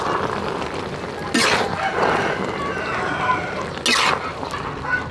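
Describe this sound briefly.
Metal utensil knocking and scraping against a large metal wok as a soupy mushroom-and-egg stir-fry is stirred, with about a dozen sharp clanks over a steady simmer.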